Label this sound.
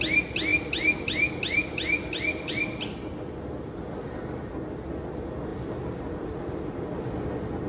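reversing alarm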